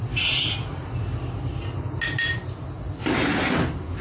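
A metal ladle scraping the inside of a wok, with two sharp clinks a little after two seconds and a longer, louder scrape near the end, as fried bits are scooped out of the oil into a ceramic bowl. A steady low hum runs underneath.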